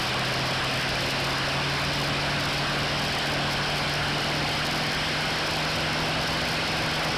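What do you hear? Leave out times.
Rare Bear's Wright R-3350 radial engine, with its four-blade propeller, running at a high power setting during a ground run, loud and steady.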